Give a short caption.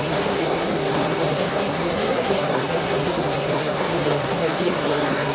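A steady engine drone with a constant low hum, even in level throughout.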